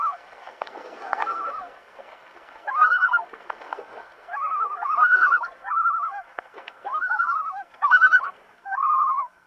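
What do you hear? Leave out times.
Common loons calling.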